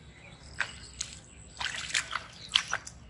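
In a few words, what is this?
mud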